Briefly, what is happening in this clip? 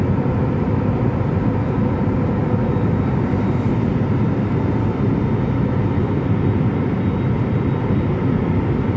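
Airliner cabin noise from the wing-mounted turbofan engines and the airflow during the climb after takeoff: a steady, even rushing drone with a faint steady hum in it.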